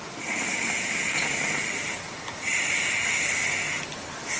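A butane lighter held to a tobacco pipe bowl to relight it: a click, then the gas hissing steadily in three spells of about a second or so each, with short pauses between them.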